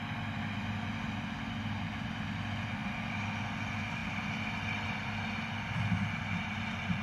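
Tractor-drawn forage harvester cutting guinea grass, running steadily: a low engine drone under an even hiss.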